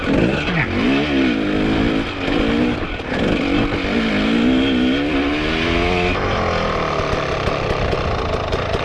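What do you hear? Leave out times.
Two-stroke enduro motorcycle engine revving up and down again and again under throttle as the bike climbs a steep loose slope.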